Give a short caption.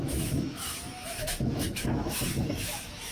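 A steady hiss.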